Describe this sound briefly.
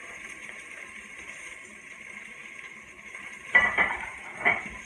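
Chopped vegetables dropped into a pot of hot oil with a steady sizzle.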